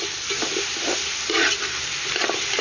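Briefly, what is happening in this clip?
Duck pieces, lemongrass and chili paste stir-fried in a large metal pan: a metal utensil scrapes and knocks against the pan again and again over a steady sizzle of hot oil.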